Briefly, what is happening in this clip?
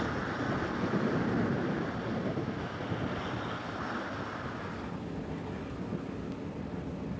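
Diesel-hauled passenger train heard from inside a carriage while running along the track: a steady rumble of wheels on rails.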